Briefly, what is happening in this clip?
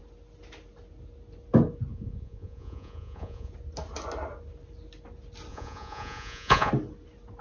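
Kitchen handling sounds: three sharp knocks of things being set down or handled on a worktop.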